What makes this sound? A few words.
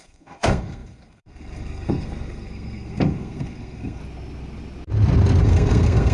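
pickup truck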